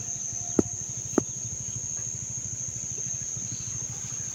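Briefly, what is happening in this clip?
Crickets trilling in one steady, high, unbroken note.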